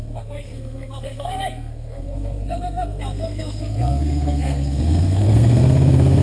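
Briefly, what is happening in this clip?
Off-road Jeep's engine running at a low, steady pitch.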